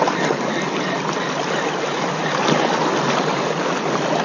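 Seawater washing and trickling among shallow rocks at the shoreline: a steady wash with small splashes and ticks.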